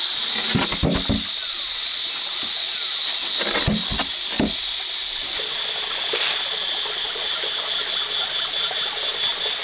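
Steady hiss of a running stream with a steady high-pitched drone over it. A few brief knocks and scrapes of things being handled on rock come in the first half.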